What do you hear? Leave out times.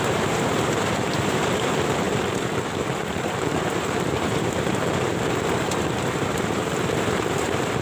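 Heavy rain falling on a tent, heard from inside: a steady, dense hiss full of small drop patters.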